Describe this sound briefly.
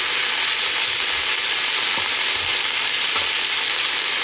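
Seasoned oxtail pieces sizzling as they sear in hot oil in a nonstick pan.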